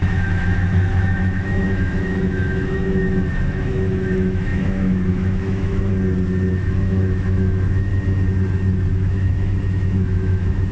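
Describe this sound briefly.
New Holland FR480 self-propelled forage harvester working under load, picking up and chopping alfalfa: a steady deep engine drone with a high whine from the chopping and blowing gear, with a tractor running alongside.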